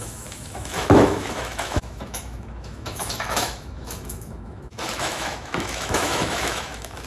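A cardboard box is set down on a hardwood floor with a sharp thump about half a second in, followed by a lighter knock. Later come softer handling noises and the rustle of a plastic mailer bag being put down.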